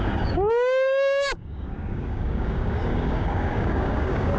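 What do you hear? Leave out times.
Motorcycles idling and creeping forward in a queue, a steady low engine and traffic rumble.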